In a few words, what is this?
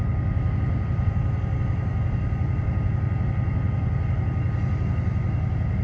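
engine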